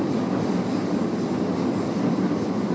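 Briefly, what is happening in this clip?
Toei Asakusa Line subway train running through a tunnel, heard from inside the car: a steady rumble of wheels on rail with a few sharp clicks.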